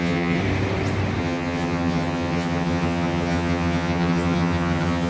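Steady low hum of road traffic, with faint short high chirps of small birds now and then.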